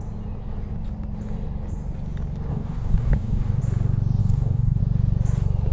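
Convex-ground Jeff White bush knife shaving curls off a dry, seasoned maple stick: a short scraping hiss with each stroke, several strokes about a second apart. A steady low rumble runs underneath and is the loudest sound.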